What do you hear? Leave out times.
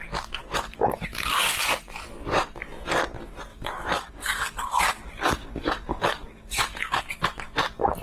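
Frosty, foamy-textured ice being bitten and chewed: a dense, irregular run of crisp crunches and crackles that never lets up.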